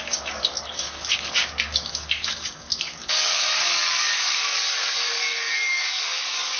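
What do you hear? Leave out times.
A hand wire brush scrubbing rust off an antique ice axe's steel head: a fast, uneven run of scratching strokes.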